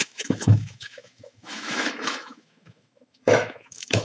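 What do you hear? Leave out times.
Hands opening a box of trading cards and handling its sealed card packs: tearing and crinkling of wrapping, with sharp clicks and knocks, in bursts with short pauses.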